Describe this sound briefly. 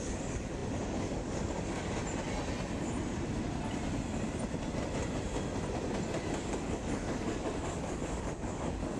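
Freight train of covered hopper cars rolling past close by: a steady, loud rumble of steel wheels on rail, with many quick small clicks and knocks.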